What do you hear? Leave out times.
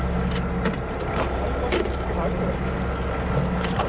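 A fishing boat's engine running steadily, a low, even drone with a constant tone over it.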